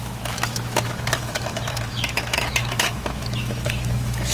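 Snails grilling in their shells over charcoal, crackling and popping in irregular sharp clicks, with a brief hiss near the end.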